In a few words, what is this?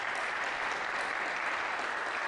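audience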